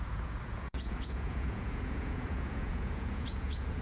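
A small bird chirping twice, two short high chirps each time, once about a second in and again near the end, over a low steady rumble.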